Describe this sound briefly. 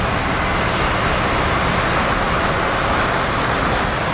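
Boeing 777 freighter's GE90 turbofan engines running at taxi power as the jet rolls along the taxiway: a steady, loud jet noise with no break.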